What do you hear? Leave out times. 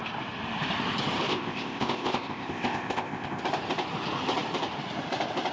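Metro-North commuter train passing close by at speed.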